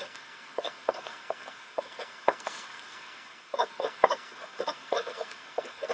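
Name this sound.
dip pen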